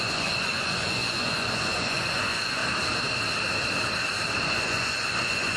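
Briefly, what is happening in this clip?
F-16 fighter jets' Pratt & Whitney F100 turbofan engines running at low, steady power, a continuous high-pitched whine over a rushing noise.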